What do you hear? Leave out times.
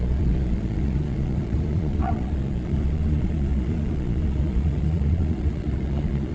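Steady low outdoor rumble with no distinct engine or train sound, broken by a few faint short chirps.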